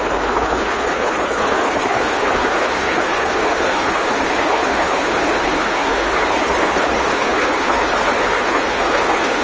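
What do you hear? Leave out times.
Steady rushing noise like running water, even and unchanging.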